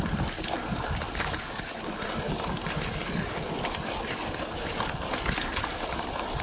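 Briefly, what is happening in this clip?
Bicycle being ridden: steady wind noise on the microphone, with scattered clicks and rattles from the bike.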